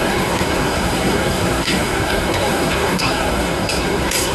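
Chicken pieces sizzling steadily in a hot pan, with a few light clicks from about two seconds in as a cornstarch slurry is stirred in its bowl and poured into the pan to thicken the sauce.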